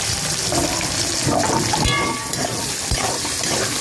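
Chopped onions sizzling in hot oil in a metal kadai, with a metal spatula scraping and knocking against the pan as they are stirred. The first knock, about halfway through, rings briefly.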